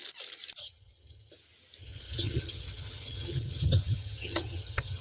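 Steady high-pitched drone of forest insects. Over it come three bursts of low thumps and rustling from movement close to the microphone, and a few sharp clicks.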